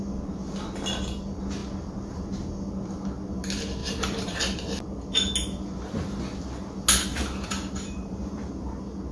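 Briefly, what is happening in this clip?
Scattered metallic clinks and clicks as a universal fork compression tool is fitted onto a Showa motorcycle fork.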